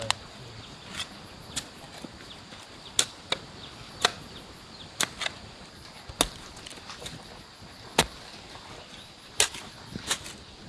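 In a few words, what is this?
hoe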